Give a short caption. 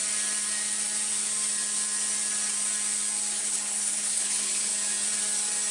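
Align T-REX 150X micro electric RC helicopter hovering.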